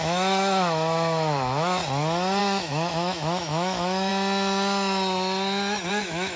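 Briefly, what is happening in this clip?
Husqvarna 572 two-stroke chainsaw running and cutting wood, its engine pitch repeatedly dropping and climbing as it is throttled and loaded through the cuts.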